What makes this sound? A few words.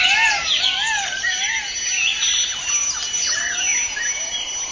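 bird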